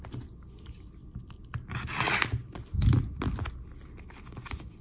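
A sealed box of hockey cards being opened by hand: its plastic wrap tearing and crinkling, with a burst of tearing about two seconds in and a low thump of the cardboard box about three seconds in, among small handling clicks.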